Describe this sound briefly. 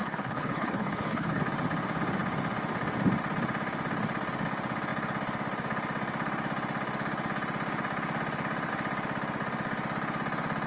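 Steady mechanical drone of an engine or motor running.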